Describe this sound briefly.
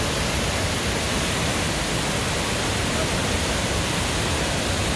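Loud, steady rush of fast-moving water, a full, even hiss from deep to high.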